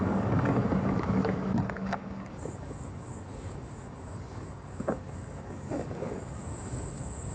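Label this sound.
insects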